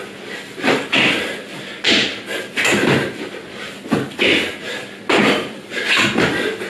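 Burpees on a tiled floor: repeated thumps and scuffs of hands and trainers landing and pushing off, about one a second.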